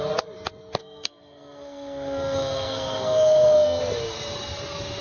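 The 64 mm electric ducted fan of a radio-controlled foam jet whining in flight through a roll. A little under half a second in come several sharp clicks and the whine nearly drops out, then it swells back, loudest about three and a half seconds in, its pitch sliding slightly downward.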